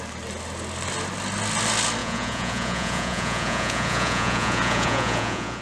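Utility vehicle's engine running as it drives along a dirt road, a steady low hum under a broad rushing noise that grows louder over the first two seconds and drops away near the end.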